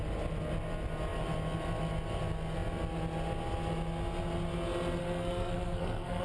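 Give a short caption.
Spec Miata race car's four-cylinder engine heard from inside the cockpit under hard acceleration. Its pitch climbs through each gear and drops at each upshift.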